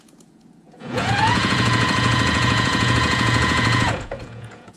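Electric sewing machine stitching two quilt fabric squares together for about three seconds: it starts about a second in with a rising motor whine, runs steadily with fast, even needle strokes, then stops. A few faint clicks follow.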